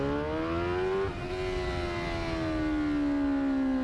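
2003 Suzuki GSX-R 600's inline-four engine accelerating hard, revs climbing for about a second, then a gear change and the revs slowly falling. It pulls cleanly without stuttering, the sign that the new fuel pump has brought it back to life.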